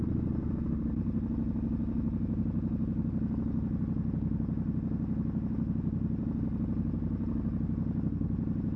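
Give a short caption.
Triumph Scrambler 1200 XC's 1200 cc parallel-twin engine idling steadily just after a start.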